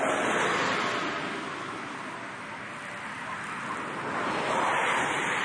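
Two vehicles passing by one after the other. Each is a rush of engine and tyre noise that swells and fades, the first right at the start and the second, a little quieter, about five seconds in.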